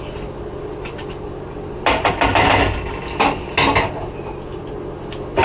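A spoon clinking and scraping against a saucepan and bowl as stew is served out: a quick cluster of clinks about two seconds in, a few more a second or two later, and one more near the end.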